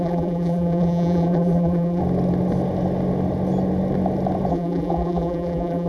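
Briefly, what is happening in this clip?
Car engine and road noise heard from inside the cabin while driving slowly.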